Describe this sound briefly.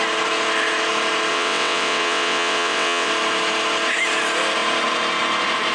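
Caterpillar mini excavator running, a steady mechanical hum with a whine, as a child works its joystick controls. A brief clunk comes just after it starts.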